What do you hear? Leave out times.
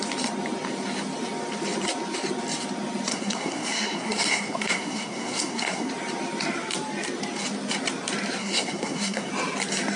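Paper modules being folded and creased by hand: irregular small crackles and snaps of stiff paper, scattered through the whole stretch.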